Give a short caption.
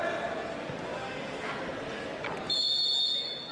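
Voices calling out in a large gymnasium hall during a wrestling bout, coaches and spectators shouting over one another.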